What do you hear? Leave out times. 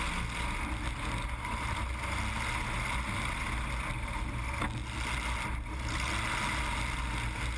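Demolition derby car's engine running loud close up, revving up and down as the car maneuvers.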